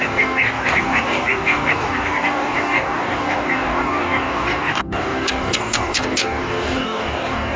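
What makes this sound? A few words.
duck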